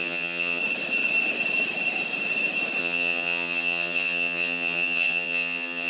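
Cicadas droning in one steady high-pitched whine, with a faint click about five seconds in.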